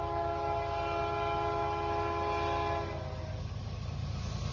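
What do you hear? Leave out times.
Diesel freight locomotive's air horn sounding a chord.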